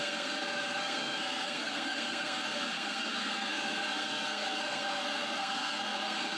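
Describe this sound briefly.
ASL T8-650 floor grinding and polishing machine running steadily as it polishes a stone floor under wet white polishing compound: a constant motor hum with several held tones.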